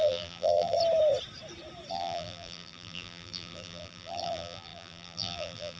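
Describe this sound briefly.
Spotted doves cooing.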